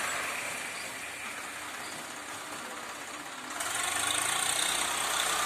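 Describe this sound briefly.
Swaraj 744 FE tractor's three-cylinder diesel engine running steadily under load while pulling a loaded trolley through mud.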